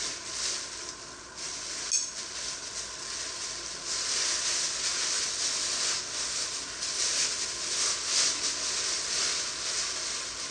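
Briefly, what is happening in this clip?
Thin plastic bag crinkling and rustling unevenly as raw meat is worked out of it with metal tongs.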